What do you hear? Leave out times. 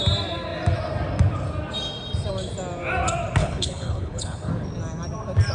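Volleyball play on a hardwood gym floor.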